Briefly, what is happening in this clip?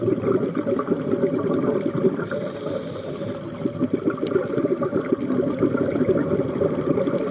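Underwater sound of a scuba diver's regulator breathing.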